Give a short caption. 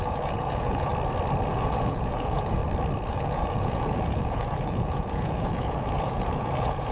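Steady rumbling road noise of a small vehicle riding along a concrete path.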